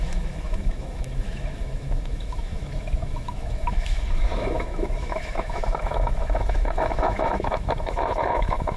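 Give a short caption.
Muffled underwater sound in a swimming pool: gurgling water with many irregular short clicks and scrapes.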